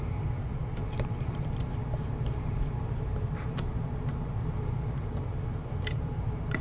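Small scattered clicks and taps of a red dot sight and a screwdriver against the Glock 45 MOS slide's optic cover plate as the sight is seated and screwed down, the sharpest near the end, over a steady low hum.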